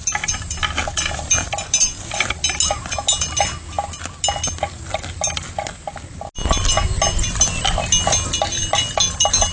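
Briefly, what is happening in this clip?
Cattle grazing: a run of quick clicks and crunches as grass is torn, with light bell-like clinking throughout.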